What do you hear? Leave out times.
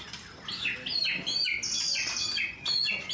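Many caged songbirds chirping and calling at once, a dense mix of short overlapping chirps.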